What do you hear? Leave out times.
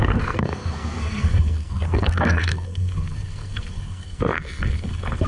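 Underwater noise picked up through a camera housing on a speargun as it moves through the water.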